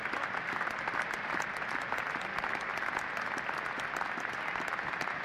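Football stadium crowd applauding steadily, with sharper single claps from the two teams' players lined up clapping close to the microphone.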